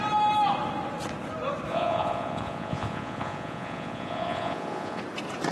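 A few faint, short voice calls over low arena ambience, then a sharp tennis ball strike just before the end.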